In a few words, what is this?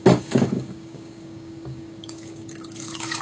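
splashing liquid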